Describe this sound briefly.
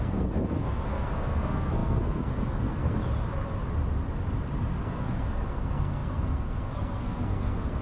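Steady city street traffic: cars and other motor vehicles running past in a continuous low rumble.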